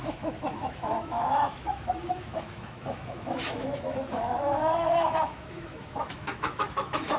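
Chickens clucking with short repeated calls, and one longer drawn-out call about three and a half seconds in. A run of quick clicks comes near the end.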